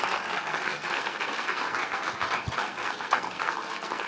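Congregation applauding: a dense, steady patter of many hands clapping. A few soft low thuds come about halfway through.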